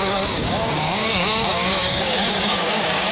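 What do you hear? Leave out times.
Several 65 to 80 cc youth motocross bikes with two-stroke engines, revving hard as they climb the track. Their engine notes rise and fall over one another without a break.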